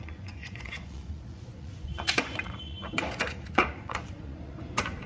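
Garlic cloves being crushed on a steel plate with a hand-held metal object, making several sharp metal-on-metal knocks at uneven intervals.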